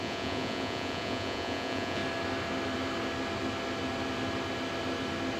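Steady electrical hum and fan-like hiss from powered-up shop equipment, with several constant tones running through it and no change in level.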